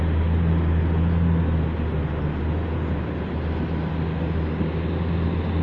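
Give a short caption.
A steady low engine drone with a constant rushing hiss over it.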